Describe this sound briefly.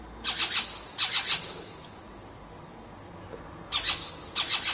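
Owl giving short, harsh rasping screech calls, about seventeen of them in three bunches with pauses between.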